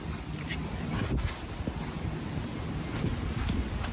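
A few soft knocks, the loudest about one and a half seconds in, over a steady low rumble.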